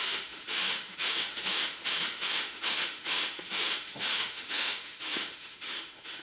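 Rhythmic rubbing or scraping strokes close to the microphone, about two a second, growing fainter near the end.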